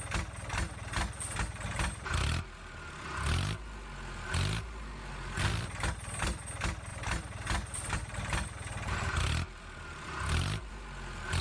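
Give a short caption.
Engine running with a regular chugging beat.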